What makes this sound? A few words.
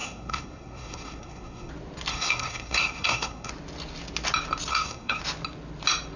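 aluminium foil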